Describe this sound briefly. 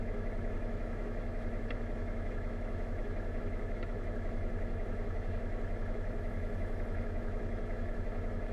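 A stopped train's engine idling, heard from inside the passenger car: a steady low drone with a constant tone.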